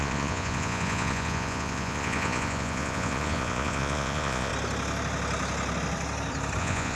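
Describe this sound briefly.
Massey Ferguson 260 tractor's three-cylinder diesel engine running steadily as it pulls a trolley heavily loaded with sugarcane.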